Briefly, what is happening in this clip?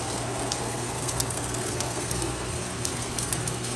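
Steady rain falling on a swimming pool and wet stone patio, a constant hiss dotted with the sharp ticks of single drops, over a low steady hum.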